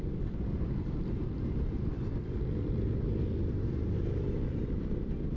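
Motorcycles running at freeway speed with wind rushing past the rider's microphone: a steady, loud, low rumble that does not change.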